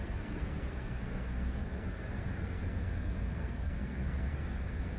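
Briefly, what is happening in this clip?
City road traffic.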